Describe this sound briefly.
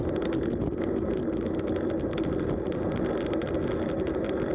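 Steady rush of wind and tyre-on-road noise picked up by a camera mounted on a road bike riding at speed in a group.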